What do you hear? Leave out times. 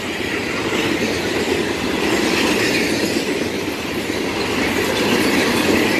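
Freight cars of a Florida East Coast Railway rock train rolling past close by.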